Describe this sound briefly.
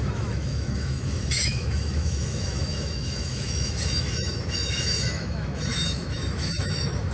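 Double-stack intermodal freight train rolling past with a steady low rumble from its cars, and high-pitched wheel squeal that comes and goes.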